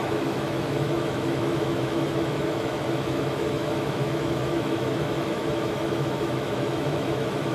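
A 5 kW diesel air heater running steadily at full output: an even mechanical hum, several steady tones over a constant hiss.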